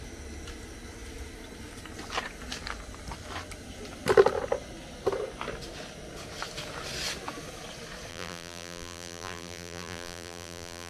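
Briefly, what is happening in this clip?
Water from an outdoor tap running and splashing into a plastic bowl as fish is rinsed, with scattered knocks and clinks of pots, lids and utensils.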